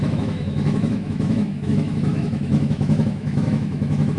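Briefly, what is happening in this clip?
Chevrolet Chevy Serie 2's six-cylinder engine running through a chrome side-exit exhaust pipe.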